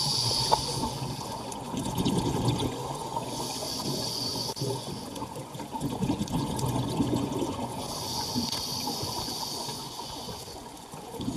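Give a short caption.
Scuba regulator breathing underwater.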